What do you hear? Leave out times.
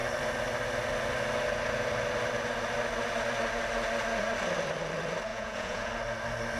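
Blade drone's electric motors and propellers whirring, recorded by the GoPro on board.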